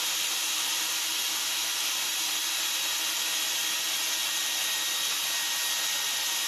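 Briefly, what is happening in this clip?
Benchtop table saw running and ripping cedar boards lengthwise.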